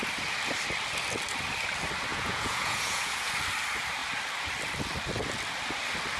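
Road-racing peloton riding past at close range: a steady whirr and hiss of many bicycle tyres and drivetrains, with wind buffeting the microphone in uneven gusts.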